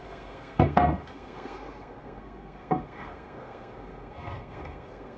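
Wooden knocks from a walnut board being handled against the workbench and vise: two close knocks about half a second in, a softer one about two and a half seconds in, and a faint one later.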